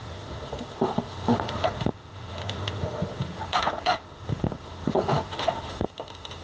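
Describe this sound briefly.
Handling noise from crafting: irregular light clicks, taps and rustles as hands press a ribbon onto a rope-wrapped glass jug.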